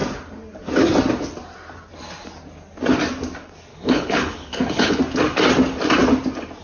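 A toddler babbling and laughing in short bursts of happy vocal sounds, about eight in all.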